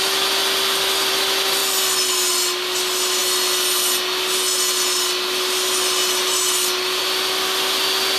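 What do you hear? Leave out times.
A few light handling clicks.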